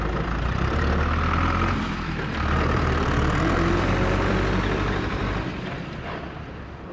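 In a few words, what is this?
tractor engine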